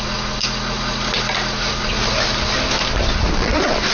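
Hunting gear being handled: short clicks and rustling of a backpack, its straps and zipper, over a steady low hum. Heavier low thuds and rustling come in about three seconds in.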